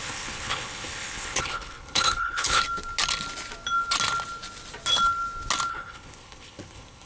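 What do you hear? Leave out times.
Light clicks and clinks of crisp fried tortilla chips being picked up off paper towel and dropped into a ceramic bowl.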